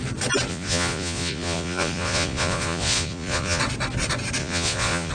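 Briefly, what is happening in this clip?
Felt-tip marker drawing on paper.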